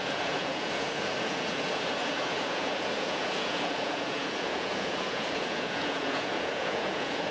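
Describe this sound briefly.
Container flat wagons of a long freight train rolling past at speed: a steady, loud rolling rumble and rattle of steel wheels on the rails, with scattered clicks.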